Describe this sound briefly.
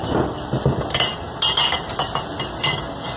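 An electric power-tool motor runs in two short bursts.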